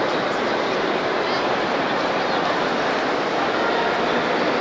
hagia sophia, istanbul - Istanbul, hagia sophia
inside the church, may 2003. - project: "hasenbrot - a private sound diary"